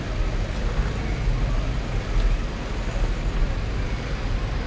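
Steady low rumble of wind and rolling noise while riding a bicycle through city streets.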